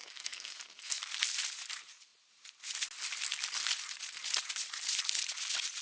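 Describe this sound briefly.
Dense, irregular crackling rustle of dry brush and leaves being pushed through.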